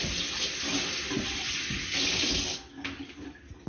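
Kitchen sink tap running as hands are washed under it, then shut off a little under three seconds in.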